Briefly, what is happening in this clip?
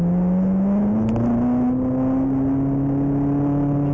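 Ferrari 458's 4.5-litre V8 heard from inside the cabin.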